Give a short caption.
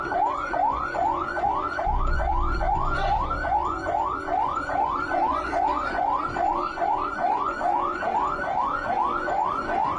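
Ambulance siren in a fast yelp.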